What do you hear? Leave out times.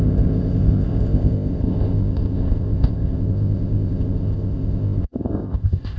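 Interior road noise of a vehicle driving on a dirt road.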